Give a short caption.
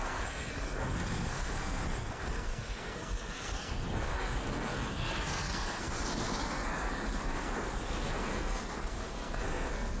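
Wind rushing over the microphone of a camera carried by a skier going downhill, mixed with the scrape of skis on packed snow, swelling and easing with the turns.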